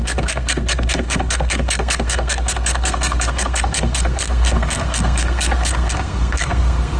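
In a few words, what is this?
ratchet wrench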